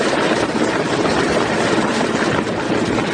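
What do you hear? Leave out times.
Mil Mi-8-family helicopter hovering, a dense steady rotor and turbine noise.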